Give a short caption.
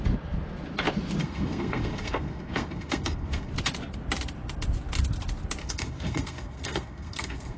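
Hammer knocking a metal blade into the sealant seam around an old cockpit locker frame to cut and pry it loose.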